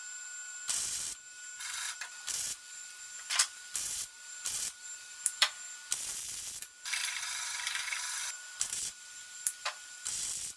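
MIG welder arc crackling in about a dozen short bursts, stopping and starting, as a square patch is tack-welded into a car's steel sill. The longest burst, about a second and a half, comes past the middle.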